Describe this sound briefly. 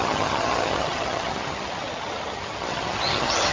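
Steady outdoor background hiss.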